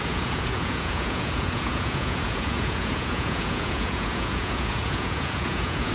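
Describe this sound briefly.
Fountain water falling over sculpted rockwork, a steady, even rush of splashing.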